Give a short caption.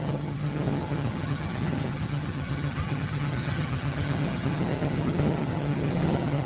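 Triumph Bonneville T120 parallel-twin engine running at low revs as the motorcycle creeps across a parking lot, with strong wind buffeting the microphone.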